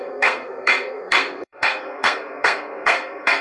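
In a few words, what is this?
hammer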